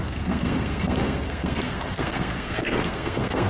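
Hoofbeats of a ridden horse on soft sand arena footing: dull thuds in a steady rhythm, about two a second, the loudest a little before the end.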